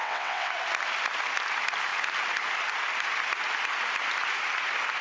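Large audience applauding, a dense steady clapping.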